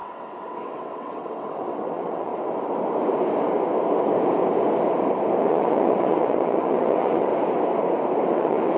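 New York City subway train running through the tunnel, a steady rumble that builds over several seconds to a loud peak and eases off near the end.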